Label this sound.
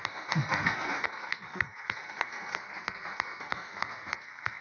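audience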